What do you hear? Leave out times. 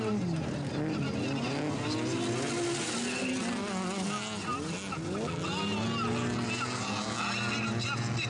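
Several bilcross race cars' engines revving hard on a dirt track. Their overlapping engine notes climb and drop again and again with each gear change and lift for the corners.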